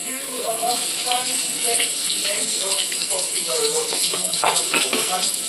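Greens frying in an iron kadhai on a gas stove with a steady sizzle, while a metal spoon stirs and clinks against the pan. The sharpest clink comes nearly four and a half seconds in, with a few lighter ones after it.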